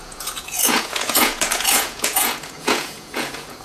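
Foil-lined potato chip bag crinkling as it is handled and lifted, in irregular bursts of rustling.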